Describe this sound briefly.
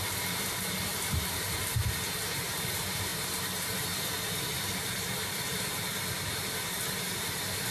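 Steady, even rushing of running water in a bathtub or shower.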